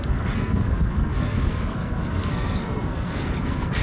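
Wind buffeting the microphone outdoors: a steady, uneven low rumble with a faint hiss above it.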